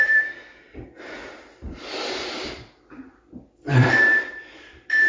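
A man breathing hard between interval-training exercises, a series of heavy, noisy breaths as he recovers from the exertion. Short, steady high beeps from an interval timer sound near the start and twice about a second apart near the end.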